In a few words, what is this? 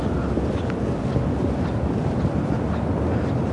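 wind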